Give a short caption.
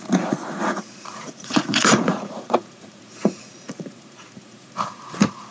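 Kinetic sand being pressed and crumbled by hand close to the microphone, giving soft crunching, with scattered knocks and taps against the table.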